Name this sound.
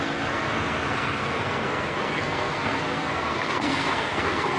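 water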